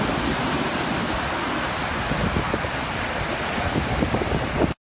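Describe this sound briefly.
Ocean surf breaking and washing up a sandy beach, a steady roar with wind buffeting the microphone in gusts.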